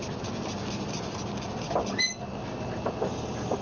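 Steady background noise, with a few short rising whines or yips from the dogs, about two seconds in, around three seconds and again near the end.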